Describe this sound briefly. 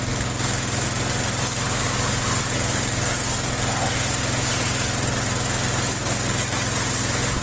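Sanchin high-pressure washer running steadily at about 40 bar, its motor drone under the hiss of the water jet spraying onto a scooter.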